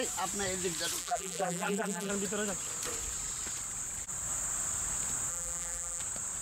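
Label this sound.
insects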